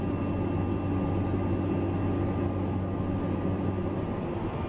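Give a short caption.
Steady drone of a small propeller aircraft's engine and propeller, heard from inside the cockpit on approach to landing. A faint high tone comes and goes over it.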